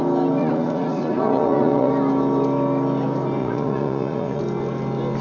Dzerginsk, near Nikolo-Ugreshsky Monastery, St. Nicholas the Miracle-Worker day, Bellls chime